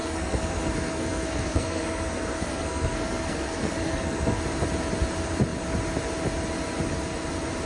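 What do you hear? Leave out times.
Air-conditioned intercity bus at cruising speed, heard from inside the cabin: a steady rumble of engine and road noise.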